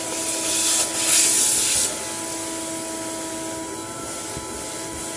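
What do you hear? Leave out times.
Tub vacuum cleaner running with a steady motor whine while its hand-held nozzle sucks plaster dust off dismantled vacuum parts and sound-deadening foam. There are two stretches of louder rasping hiss as the nozzle scrapes over them.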